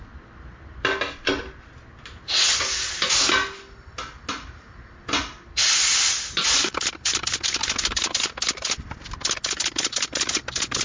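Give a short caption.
Aluminium sheet-metal parts being dimpled for flush rivets.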